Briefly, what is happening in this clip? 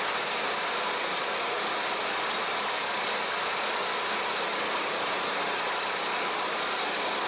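Ride-on pesticide sprayer's engine running steadily at a constant speed, loud and unchanging, as the machine drives along the crop rows spraying.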